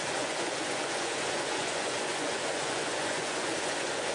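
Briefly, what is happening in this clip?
A forest stream flowing: a steady, unbroken rush of water.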